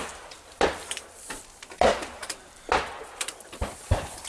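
Break-action shotgun being handled and loaded between pairs: a series of about seven sharp clicks and clacks, the loudest about two seconds in and near the end.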